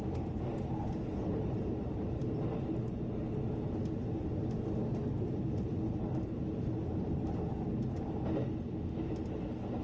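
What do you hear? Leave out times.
783 series electric train running steadily at speed through a tunnel, heard from inside the front car: a continuous rumble of wheels and running gear with a steady low hum.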